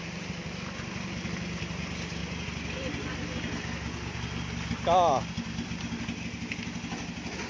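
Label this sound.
engine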